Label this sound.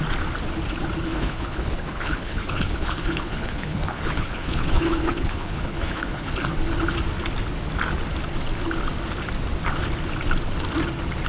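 kayak paddle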